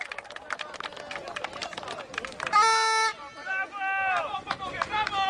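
Footballers' voices shouting on an open pitch in a goal celebration, with a quick run of sharp clicks through the first half and one held, steady-pitched call about two and a half seconds in.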